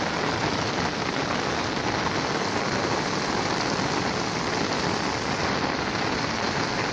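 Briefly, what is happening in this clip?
Steady, even hiss of water in heavy flooding, with no distinct splashes or knocks.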